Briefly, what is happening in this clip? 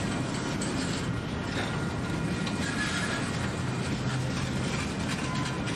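Freight train rolling past: a steady rumble with the clatter of steel wheels over the rail joints, and a faint high wheel squeal.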